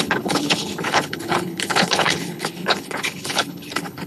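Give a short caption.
Pages of a large, poster-sized photobook being turned carefully by hand.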